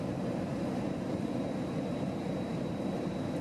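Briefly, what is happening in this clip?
Steady rush of airflow and engine noise inside the cabin of an Airbus A321 airliner on final approach, with a faint high steady whine and a few faint clicks.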